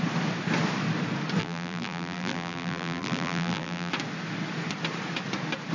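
Badminton play in an indoor hall: irregular sharp clicks of rackets striking shuttlecocks, some near and some from other courts, over a steady hum of the hall.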